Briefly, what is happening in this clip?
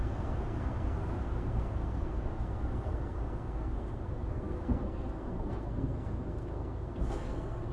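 Isuzu Erga Hybrid city bus heard from inside the cabin: a low, steady drivetrain and road rumble.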